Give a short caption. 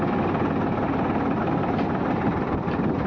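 Farm tractor's diesel engine running steadily as the tractor drives along, heard close from the driver's seat as a loud, fast, even chugging.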